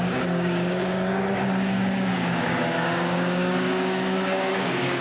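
Engines of several small pickup race trucks running together on a dirt oval, a steady engine drone whose pitch eases slightly downward near the end.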